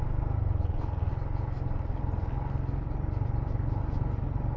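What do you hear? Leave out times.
Royal Enfield Himalayan motorcycle being ridden along a mountain road: its engine runs steadily under heavy wind noise on the microphone.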